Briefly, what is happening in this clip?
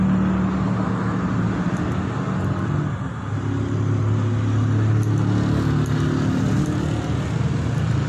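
Road traffic.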